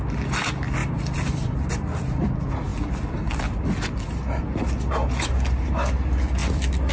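Feet scuffing and stepping on a stone patio while a long staff is picked up off the paving and swung: a run of short, irregular scrapes and taps over a low, steady hum.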